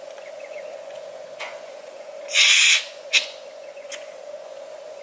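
A short hiss of air escaping from a tyre valve as a pressure gauge is pressed onto the valve stem, lasting about half a second, a little before the middle. A few light clicks of the gauge on the valve come before and after it.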